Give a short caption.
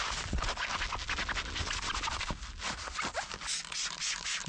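Soapy sponge being squeezed and rubbed inside a foam-covered carbon mountain-bike frame around the rear shock: a quick run of wet scratching, squelching strokes.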